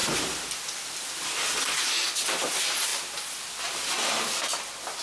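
A few short, soft rustling and knocking noises of things being handled, in a small room.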